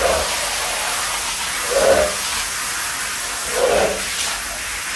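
Squeegee blade pushing soapy water across a wet rug, a swish and splash with each stroke: four strokes, about every two seconds, over a steady hiss.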